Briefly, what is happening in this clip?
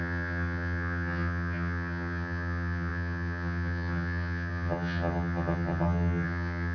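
Steady electrical mains hum with hiss on the recording's microphone line.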